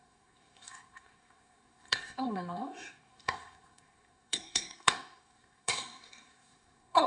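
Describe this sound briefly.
A metal spoon clinking and knocking against a glass bowl as thick batter is spooned over raw shrimp and stirred in, with wet squelching from the batter.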